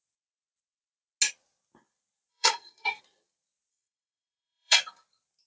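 A metal fork clinking against a ceramic plate about five times at uneven intervals as it cuts into fried cheese galettes.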